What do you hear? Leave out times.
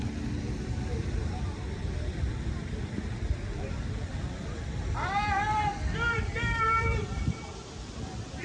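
Outdoor city ambience: a steady low rumble of traffic and wind, with faint distant voices.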